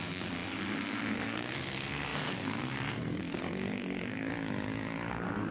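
Several motocross bike engines revving up and down at once, their pitches overlapping and rising and falling as the bikes race around the track.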